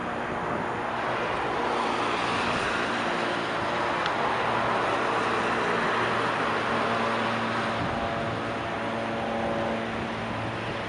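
Steady road-traffic noise with a low, even engine hum running under it.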